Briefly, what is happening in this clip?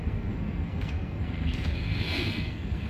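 Steady low rumble of background ambience.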